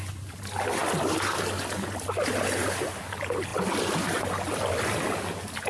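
Water splashing and lapping against an inflatable kayak as it moves on the river, irregular and gurgling, with wind on the microphone and a steady low hum underneath.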